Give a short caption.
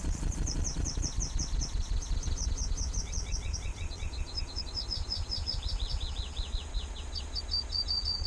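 Small garden songbirds singing: repeated runs of quick, high chirps and trills.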